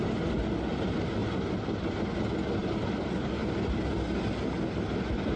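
Heavy vehicle running: a loud, steady rumble with clatter.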